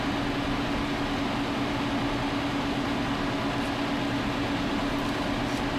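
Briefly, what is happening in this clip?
A steady mechanical hum with one constant low tone over a soft hiss, unchanging throughout.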